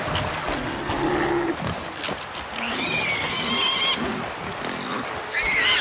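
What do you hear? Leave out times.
Animal calls.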